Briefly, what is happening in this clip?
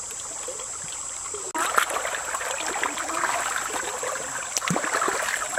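Shallow stream running, with irregular splashing and trickling as hands work in the water washing fish.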